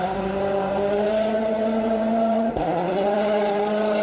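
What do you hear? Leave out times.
M-Sport Ford Fiesta WRC rally car's 1.6-litre turbocharged four-cylinder engine at full throttle on snow, revving up and snapping through quick gear changes as the car passes flat out.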